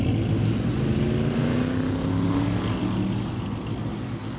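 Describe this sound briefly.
Dodge Challenger V8 exhaust rumbling as the car rolls off at low speed.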